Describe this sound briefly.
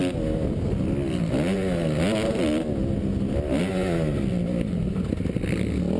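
Motocross bike's engine heard from an onboard camera at racing pace, its pitch sweeping up and dropping back again and again as the rider works the throttle and gears around the dirt track.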